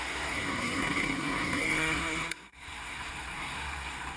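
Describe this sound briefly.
Suzuki RM125 two-stroke dirt bike engine, heard from the bike itself, pulling away from a low, uneven idle and revving up through the gears, its pitch climbing and falling back at each shift.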